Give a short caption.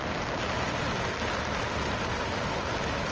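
Steady hiss of heavy rain.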